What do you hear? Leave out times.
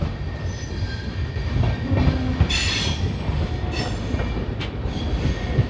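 Passenger train coaches pulling out of a station and gathering speed: the wheels clatter over rail joints and points, with short bursts of wheel squeal.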